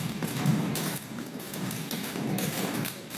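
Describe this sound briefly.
Several beaded jump ropes slapping a wooden gym floor as people skip, with sneakers landing: many sharp, irregular clicking taps overlapping one another.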